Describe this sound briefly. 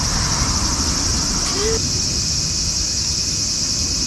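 A steady, high-pitched chorus of insects trilling without a break.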